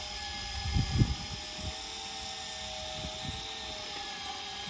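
Electric fishing reel winding in line under load: a steady motor whine that wavers slightly in pitch as the load changes. A few low thumps about a second in.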